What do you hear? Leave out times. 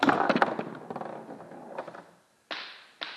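A hard plastic foosball knocks against a foosball table.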